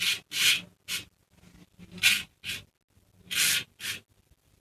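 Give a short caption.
Straight razor scraping through lathered stubble in short strokes, faint and crisp: about eight quick strokes.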